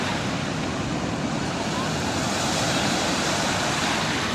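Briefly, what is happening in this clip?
Small sea waves breaking and washing up a sandy beach.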